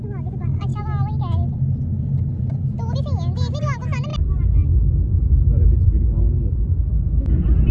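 Car cabin hum of a small car on the move, with voices over it; about four seconds in, the voices stop and a much louder, deep road rumble of the car driving takes over.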